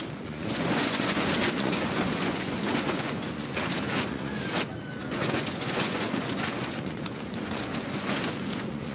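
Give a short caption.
Sounds of battle: a steady deep rumble of explosions with frequent sharp cracks of gunfire, swelling and easing in waves.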